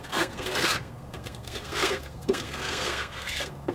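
Scraping and rubbing strokes as caked grease and debris are scraped out of the inside of a barbecue grill, in a series of irregular strokes.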